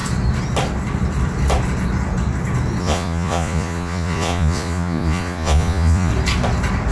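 Outdoor storm ambience: a steady low rumble with scattered sharp ticks, irregular and about one or two a second.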